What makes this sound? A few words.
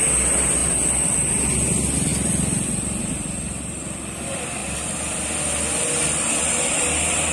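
truck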